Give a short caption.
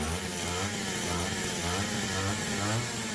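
Small two-stroke grass-cutter engine running.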